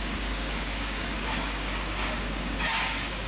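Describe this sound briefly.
Automatic polishing machine running steadily, its cloth buffing wheel spinning against a metal workpiece, with a constant low hum.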